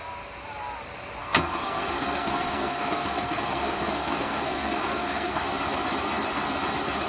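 A Ford Bronco's engine starts with a sharp click about a second in, then idles steadily.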